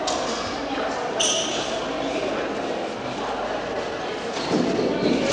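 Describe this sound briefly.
Mail-sorting-room machinery running with a rapid mechanical clatter over a steady hum.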